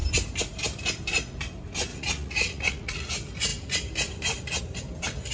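Rapid, even scraping strikes, about five a second, as weeds and dry grass are scraped out from the brick paving by hand.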